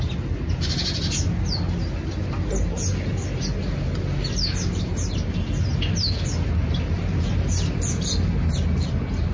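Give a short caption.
Small aviary finches chirping: many short, high cheeps that fall quickly in pitch, scattered irregularly throughout, over a low steady background rumble.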